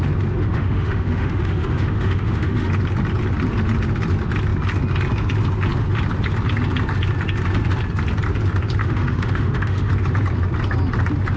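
A modified V8 engine in a competition pulling tractor, running steadily at low revs, heard from inside the cab.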